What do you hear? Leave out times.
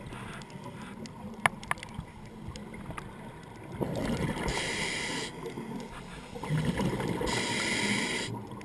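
A scuba diver breathing through a regulator underwater.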